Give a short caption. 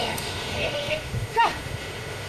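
A dog gives one rising whine.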